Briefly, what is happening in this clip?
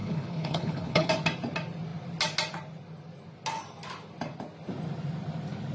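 Steel kitchen vessels and utensils clinking and knocking together several times.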